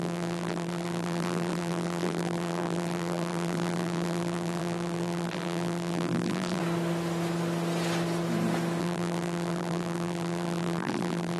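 Steady electrical hum, two low tones holding unchanged, with a few faint scattered clicks.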